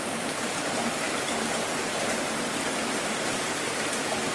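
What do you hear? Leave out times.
Heavy rain falling steadily, a dense, even hiss of drops with no thunder.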